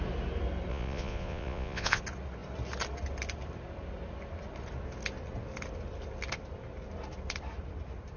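Prairie dog gnawing a peanut in the shell: faint, irregular crisp crunches and clicks, the loudest about one and a half seconds in, then scattered through the rest.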